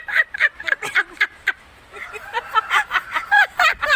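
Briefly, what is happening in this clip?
A woman laughing hard in quick repeated bursts.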